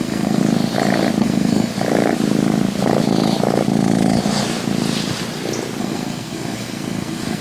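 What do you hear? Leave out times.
Kitten purring steadily.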